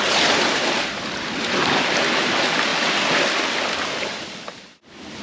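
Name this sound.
boat bow wave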